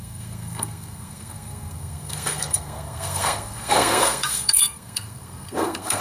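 Small metal engine parts being handled on a steel workbench: rustling and scraping with a sharp metallic clink about two-thirds of the way through, over a low steady hum.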